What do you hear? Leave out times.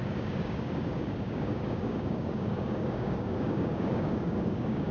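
Steady road noise of a car driving on a wet street: tyres hissing on the wet pavement over a low rumble, slowly growing a little louder.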